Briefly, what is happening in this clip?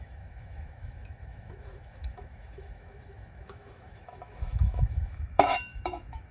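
Water poured from a metal canteen into a metal canteen cup.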